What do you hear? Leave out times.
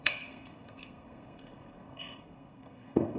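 A glass bowl and a perforated stainless-steel sieve knocking together.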